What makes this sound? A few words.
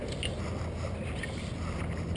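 fishing reel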